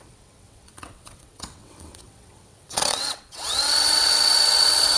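Cordless drill/driver running at an angle grinder: a short burst about three seconds in, then a run of about two seconds that spins up to a steady high whine and stops suddenly. It is backing out a bolt from the grinder's head.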